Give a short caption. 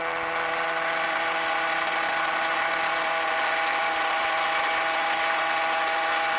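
90 mm pulse jet running steadily on a test stand: a loud, even buzzing drone at a fixed pitch that holds without change.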